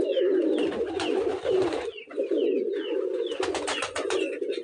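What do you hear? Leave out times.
A flock of domestic pigeons cooing, many low coos overlapping without a break, with scattered light clicks.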